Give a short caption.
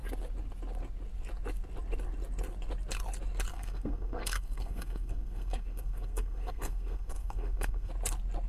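Close-miked eating sounds of pan-fried dumplings being bitten into and chewed, a dense, uneven run of sharp wet mouth clicks and smacks.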